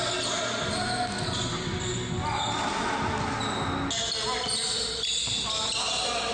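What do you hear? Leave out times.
A basketball dribbled on a hardwood gym floor during a pickup game, with players' voices in a large gym hall.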